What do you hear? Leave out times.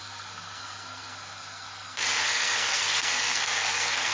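Chicken pieces sizzling in oil in a frying pan.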